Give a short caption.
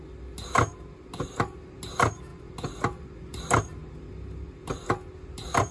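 Battery spot welder firing a series of sharp snaps, about a dozen, often two in quick succession, as its electrode tips weld nickel strip onto lithium-ion cells.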